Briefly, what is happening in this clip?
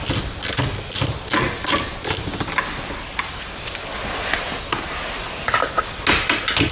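Ratchet wrench with a 10 mm socket clicking as the outside mirror's mounting bolts are unscrewed.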